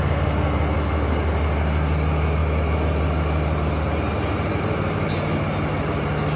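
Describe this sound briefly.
D19E diesel-electric locomotive's engine running beside the platform.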